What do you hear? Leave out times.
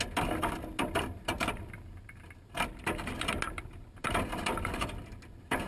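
Blue jay pecking and tugging at whole peanuts in a coiled wire-mesh feeder: repeated bursts of clattering and rattling as the peanuts knock against the metal coils.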